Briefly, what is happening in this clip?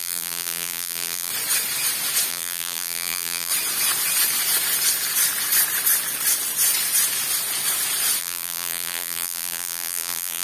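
Hands scrubbing and rubbing an Asian elephant's wet tail and hind leg while water splashes and runs over the ground: a steady wet hiss full of small rubbing scrapes.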